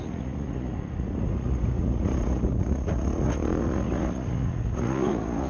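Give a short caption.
Motocross dirt bike engine revving hard and falling back again and again as it is ridden round the track, the pitch sweeping up and dropping with each throttle change and gear shift. A steady rush of noise runs under it.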